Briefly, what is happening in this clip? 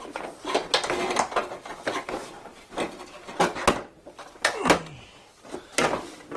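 Frosted plastic diffuser lid being fitted onto the sheet-metal housing of a four-tube fluorescent light fixture.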